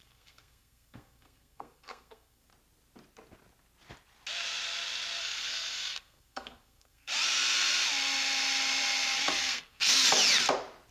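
DeWalt cordless drill/driver driving the latch screws into the door edge: a run of about two seconds, a brief blip, a longer run of about two and a half seconds, then a short, louder burst near the end. Light clicks of handling come before the first run.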